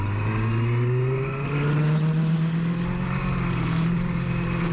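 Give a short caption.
Sport motorcycle engine under way with wind rushing past.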